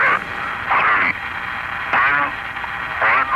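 Voice transmissions over a mission-control radio link, thin and band-limited: several short spoken calls, one after another with brief gaps.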